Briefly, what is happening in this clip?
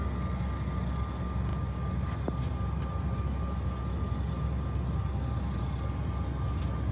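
Steady engine noise inside the cabin of a CRJ-900 jet on the ground: a low rumble with a thin steady whine from its rear-mounted turbofan engines.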